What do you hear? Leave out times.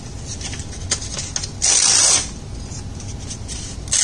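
A paper book page torn into pieces in four quick rips.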